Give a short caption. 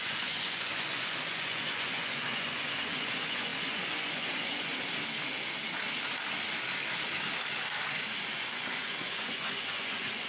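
Several battery-powered Plarail toy Shinkansen trains running on blue plastic track: a steady whirring and rattling of small motors and wheels on the plastic rails.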